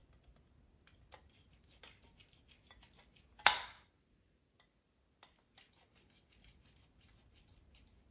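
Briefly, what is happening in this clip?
Small metallic clicks and taps of a screwdriver working on the brass dial and movement of a conical pendulum clock.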